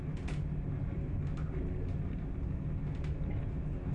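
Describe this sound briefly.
Class 122 'bubble car' diesel railcar under way: a steady diesel engine drone with the running noise of the train on the track. A few short sharp clicks stand out over it.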